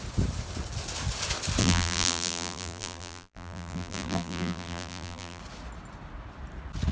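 Footsteps crunching on pebble shingle, a dense crackle of stones shifting underfoot, loudest in the first half. It cuts out for an instant near the middle, then carries on more quietly.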